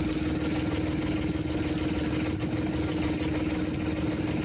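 Small engine of an outrigger fishing boat running steadily, a constant droning hum with a fast low chugging underneath.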